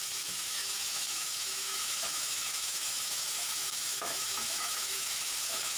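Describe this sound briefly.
Sliced onions sizzling loudly in hot oil in a nonstick kadai.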